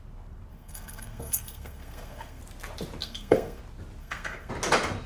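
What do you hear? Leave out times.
Small handling noises: scattered light clicks and taps.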